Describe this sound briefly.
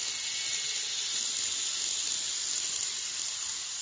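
N-gauge model train (651 series coupled to an E353) running along sectional track, a steady high hiss of wheels and motor.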